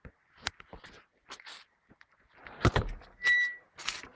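Scattered knocks and clunks, loudest about three seconds in, with a short high squeak about half a second later.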